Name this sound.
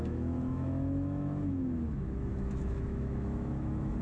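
car engine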